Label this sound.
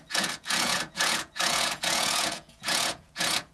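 ratchet wrench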